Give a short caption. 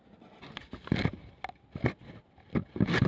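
Clutch master cylinder being forced out from behind the brake booster: metal scraping and knocking in a few separate bursts as it is worked past the tight spot.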